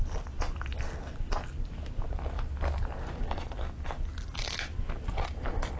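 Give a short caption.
A person eating fried bread with curry close to the microphone: steady chewing and biting with many small crunchy, crackling clicks.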